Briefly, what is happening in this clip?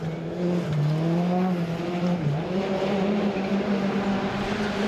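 Rallycross Super Car engines revving hard through their gears, pitch repeatedly climbing and dropping as the cars accelerate and brake for corners, with tyres squealing as they slide.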